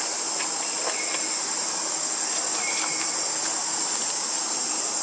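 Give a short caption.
Steady, high-pitched drone of insects, with three short, faint chirps over it.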